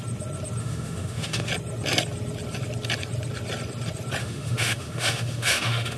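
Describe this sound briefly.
Gloved hands scooping and scraping wet leaves and mud out of a clogged roadside drain in shallow floodwater.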